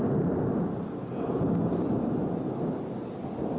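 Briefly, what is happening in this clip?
Thunder rolling in a long, continuous low rumble.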